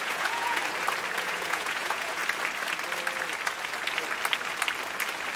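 Audience applauding: many hands clapping in a steady patter, with a few sharper claps near the end.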